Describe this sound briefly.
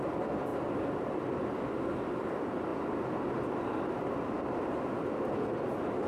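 Keio 8000 series electric train heard from inside the car above its Hitachi GTO-VVVF inverter, running at speed: a steady rumble of wheels and traction gear with no clear rise or fall in pitch.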